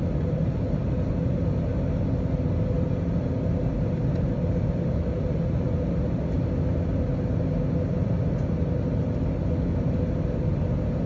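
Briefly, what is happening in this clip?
Steady cabin noise of an Airbus A320 on approach, heard at a window seat beside the engine: a loud low rumble of engine and airflow with a constant hum running through it.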